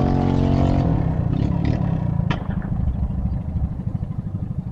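Coleman minibike's small four-stroke engine, fitted with a Slipstream billet flywheel, running at speed and fading into the distance; it dies out about a second in. After that there is only a faint low rumble and one sharp click about two and a half seconds in.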